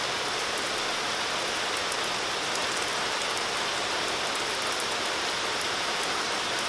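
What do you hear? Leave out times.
Steady rain falling.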